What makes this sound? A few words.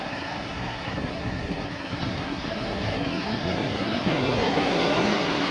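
surf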